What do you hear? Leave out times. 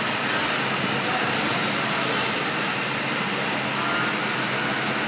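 Fire truck engine running steadily to drive its pump.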